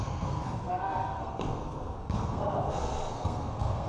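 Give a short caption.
Basketball bouncing on a hard court during a pickup game, a scatter of sharp knocks.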